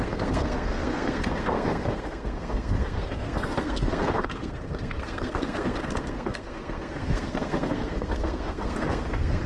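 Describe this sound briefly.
Specialized Turbo Levo electric mountain bike riding fast down a rough trail: tyres rolling over rocky ground, with many small clicks and rattles from the bike, and wind buffeting the microphone.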